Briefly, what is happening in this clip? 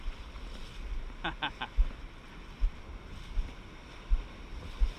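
Surf washing around the legs, with wind on the microphone of a body-worn camera.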